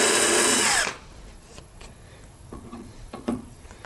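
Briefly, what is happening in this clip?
Small electric drill boring through an abalone shell inlay into the ebony fretboard beneath.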